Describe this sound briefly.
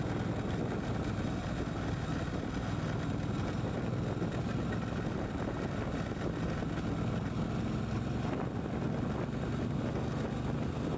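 Motorcycle engine running steadily at riding speed, heard from on the moving bike, with wind rushing over the microphone.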